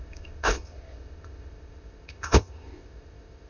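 Small silicone facial suction cup popping off the lips twice, about two seconds apart, as its suction breaks, over a steady electrical hum.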